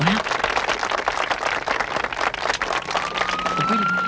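A room of people applauding, with a short rising voice about a quarter second in. Near the end a siren starts up, its pitch rising.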